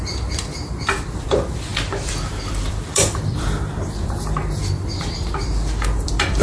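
Light metallic clicks and ticks, scattered a second or so apart, with one sharper click a little after two and a half seconds in. They come from bolts and lock tabs being fitted by hand to a Land Rover Series brake backplate and swivel hub. A brief rustle follows near the end.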